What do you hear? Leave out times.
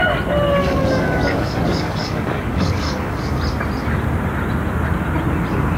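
A rooster crowing.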